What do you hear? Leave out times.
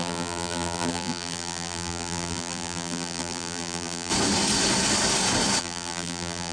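Steam-hauled train running, heard from an open carriage window behind GWR 4575-class 2-6-2 Prairie tank 5521.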